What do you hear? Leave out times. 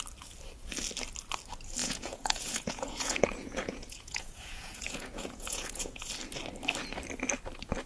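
Close-miked biting and chewing of crunchy breaded fried food eaten from a skewer: a steady run of crisp crunches and crackles, without pause.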